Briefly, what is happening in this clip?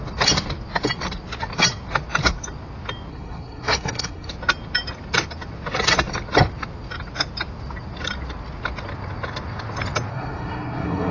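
Irregular sharp metallic clinks and clanks of the steel parts of a MaxxHaul 70238 receiver-hitch crane being fitted to the hitch and tightened down by hand and with tools.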